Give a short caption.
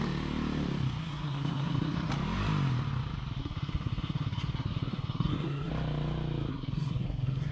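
Enduro dirt bike engine being ridden, its revs rising and falling with the throttle.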